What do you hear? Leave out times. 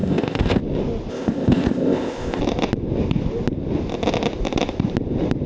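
Mars Pyrotechnics B-52 52-shot firework cake firing.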